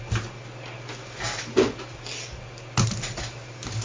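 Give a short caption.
Cardboard boxes and a marker handled on a tabletop.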